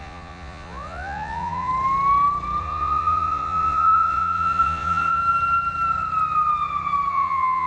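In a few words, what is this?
siren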